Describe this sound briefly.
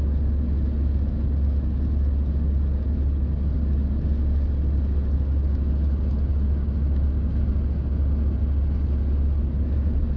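Steady low rumble of a car cruising at motorway speed, heard inside the cabin: tyre and road noise with the engine underneath, even and unchanging throughout.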